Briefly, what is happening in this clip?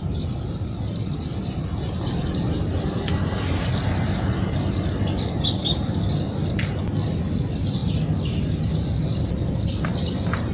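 Many small birds chirping continuously in rapid, overlapping short high notes, over a steady low background rumble.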